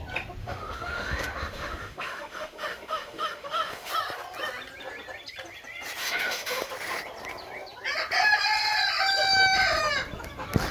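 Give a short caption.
Backyard chickens clucking repeatedly.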